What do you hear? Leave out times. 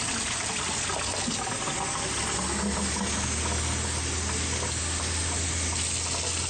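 Kitchen faucet running in a steady stream, water splashing over sliced mushrooms in a plastic container and into a stainless steel sink, with small clicks from handling the container. A low steady hum runs underneath.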